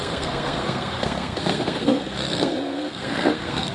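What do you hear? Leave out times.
Dirt bike engine ridden hard on a rough trail, its pitch repeatedly climbing and dropping as the throttle opens and closes, with occasional knocks and rattles from the bike over the bumps.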